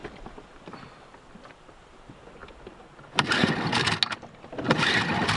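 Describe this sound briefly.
Dinghy outboard motor being pull-started.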